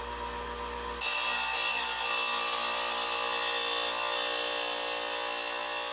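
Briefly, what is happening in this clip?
A few light handling knocks.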